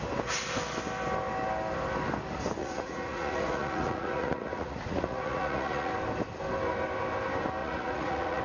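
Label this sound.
train horn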